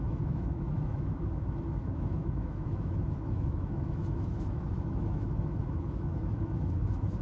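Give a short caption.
Steady rumble of a road vehicle in motion, engine and tyre noise heard from inside, holding an even level throughout.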